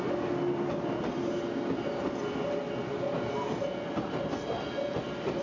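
Odakyu 20000-series RSE express train passing close by at a station level crossing, its wheels clicking over the rail joints. The crossing's warning bell rings throughout in two alternating tones.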